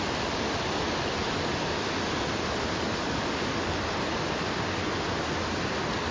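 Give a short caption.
Mountain creek water rushing over rocks in a steady, loud rush.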